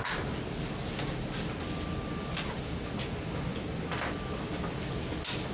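Sheets of paper handled and shuffled close to a table microphone: a few short, crisp rustles, the loudest about a third of a second in and again near the end, over a steady low background noise.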